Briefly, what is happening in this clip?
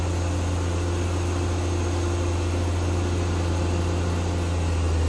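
Diesel engine of a Caterpillar D6R XL crawler bulldozer running steadily at work, a loud low hum.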